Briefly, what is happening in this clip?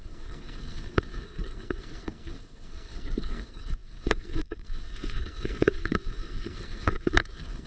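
Mountain bike ridden fast over a rough, muddy forest track: a constant heavy rumble of tyres and wind buffeting the camera microphone, with frequent clatters and knocks from the bike jolting over bumps.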